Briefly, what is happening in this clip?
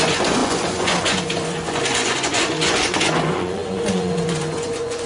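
Bissell upright vacuum with a turbobrush head running steadily while it sucks up small colourful plastic bits and crumbly debris from a carpet.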